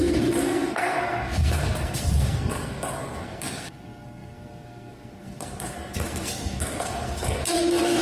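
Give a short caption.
Two table tennis rallies: a plastic ball clicking off rackets and the table in quick succession.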